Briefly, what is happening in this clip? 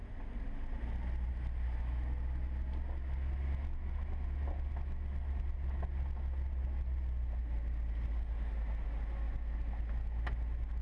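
Ford pickup truck's engine running steadily at low speed on a rough dirt track, heard from inside the cab.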